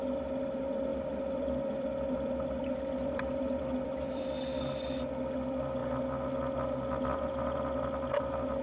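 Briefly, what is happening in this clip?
Underwater sound through a camera housing: a steady hum.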